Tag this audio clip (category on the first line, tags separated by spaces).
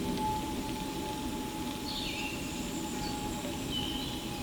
Soundscapes > Nature
modified-soundscape nature alice-holt-forest Dendrophone data-to-sound field-recording soundscape weather-data artistic-intervention natural-soundscape sound-installation raspberry-pi phenological-recording